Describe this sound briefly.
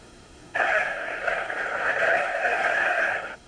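Two bursts of radio-like hiss from a small speaker, each cutting in and out abruptly.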